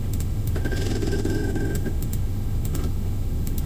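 Scattered computer mouse and keyboard clicks over a steady low hum.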